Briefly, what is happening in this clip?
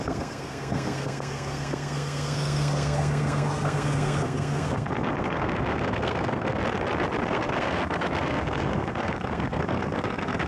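Wind buffeting the microphone with road noise from a moving car.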